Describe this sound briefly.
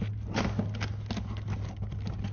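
Cardboard box wrapped in clear plastic and packing tape being torn open by hand: irregular tearing, crinkling and scraping of tape, plastic wrap and cardboard, coming in fits and starts with short pauses.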